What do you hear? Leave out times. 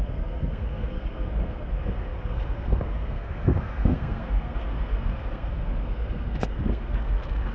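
Steady wind rumble on the microphone, with scattered sharp knocks and clicks.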